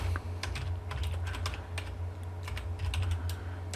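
Computer keyboard typing: quiet, irregular key clicks as a file name is typed, over a low steady hum.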